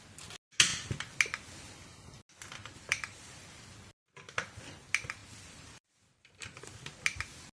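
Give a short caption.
Dark grey LEGO pieces being pressed onto the studs of a tan baseplate, snapping into place with sharp plastic clicks.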